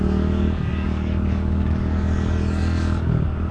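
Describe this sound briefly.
Pit bike engine running as it is ridden, its note mostly steady with some rises and falls.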